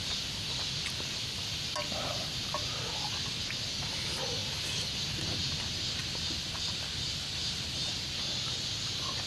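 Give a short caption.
Scattered eating sounds, chewing and slurping noodles with sharp clicks of utensils against dishes, over a steady high chirring of insects.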